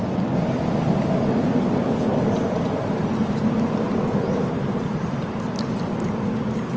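Steady low engine rumble, as of a motor vehicle running, with a few faint high chirps over it.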